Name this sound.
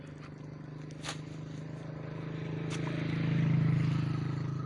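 engine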